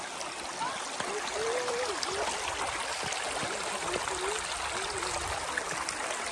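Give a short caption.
Shallow river running and trickling over rocks and stepping stones: a steady rush of water.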